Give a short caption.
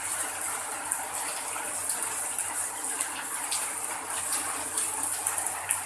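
Heavy rain falling steadily on a corrugated sheet roof and splashing onto a flooded concrete courtyard, with runoff pouring off the roof edge. A dense, even hiss sprinkled with the small ticks of individual drops.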